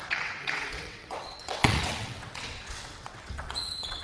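Table tennis rally: the ball clicking off rackets and table in a quick, uneven run, with a loud thump about two seconds in.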